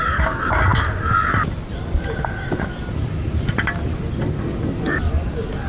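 Crickets chirring steadily, with a few sharp knocks on top, the loudest about half a second in.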